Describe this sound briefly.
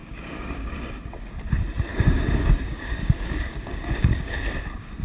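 Snowboard sliding and carving down a groomed piste, its edges and base scraping over firm snow, with wind rumbling on the camera microphone; the rush swells and eases with the turns.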